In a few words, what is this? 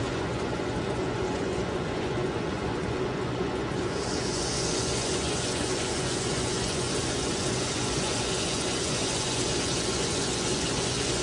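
frying pan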